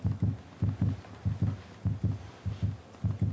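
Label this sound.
microphone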